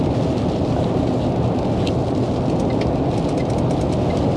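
Steady rumble and hiss inside the cab of an Iveco lorry driving on a wet road, from engine and tyre noise on wet tarmac.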